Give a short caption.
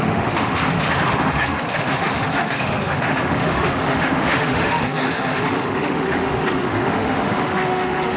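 Small crawler bulldozer's diesel engine running steadily under load, with frequent clanking from its steel tracks and knocks of rock as it pushes rocky soil with the blade.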